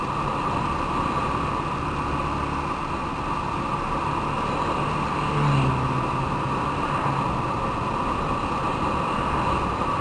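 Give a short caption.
Motorcycle on the move, heard from a camera mounted on the bike: a steady rush of wind and road noise with the engine running underneath.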